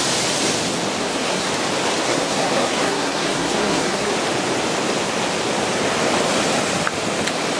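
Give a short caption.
Heavy ocean surf crashing and washing over lava rocks: a continuous rushing noise that swells and eases with each incoming wave.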